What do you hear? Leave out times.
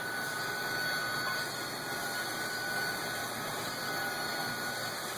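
Pneumatic drill on a robot arm running steadily as it bores holes into a foam pad.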